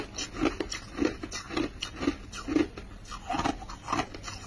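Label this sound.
ice chewing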